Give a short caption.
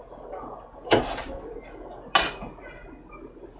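Kitchen knife cutting a vegetable on a cutting board.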